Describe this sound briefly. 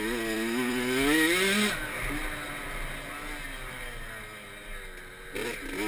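Kawasaki KX65's small two-stroke single-cylinder engine revving as the dirt bike is ridden, its pitch climbing and falling over and over as the throttle opens and closes, with sharp drops where it shuts off.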